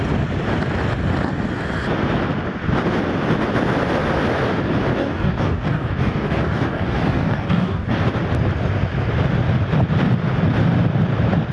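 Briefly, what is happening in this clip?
Storm wind buffeting the microphone over the steady noise of a very rough sea.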